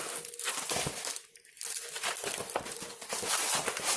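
Crinkling and crackling of a diamond-painting canvas and its plastic cover film as it is handled and rolled back against its curl, with a brief pause about one and a half seconds in.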